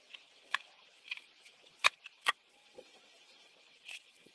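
Scattered small clicks and taps from tools and wires being handled while wires are soldered onto a circuit board. The two sharpest clicks come close together in the middle, over a faint steady hiss.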